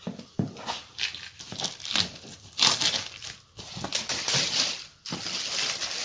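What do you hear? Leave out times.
Packing tape and plastic wrapping being ripped off a parcel by hand: a series of sharp, uneven tearing rips.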